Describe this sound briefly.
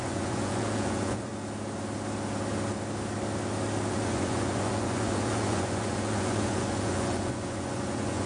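Wooden river tour boat's engine running at cruising speed.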